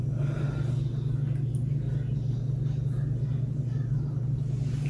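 Steady low machine hum, even in level, with no other clear sound over it.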